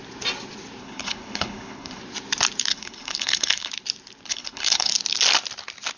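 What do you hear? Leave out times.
Foil wrapper of a Topps Chrome baseball card pack being torn open and crinkled in the hands.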